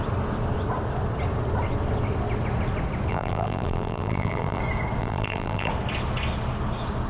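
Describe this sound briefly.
Outdoor night ambience: a steady low rumble.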